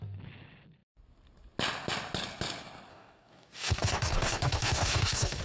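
Rifles firing blanks: a few single shots about two seconds in, then from about four seconds in a rapid, sustained burst of fire.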